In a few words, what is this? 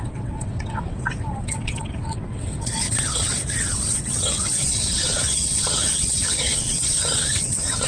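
rooster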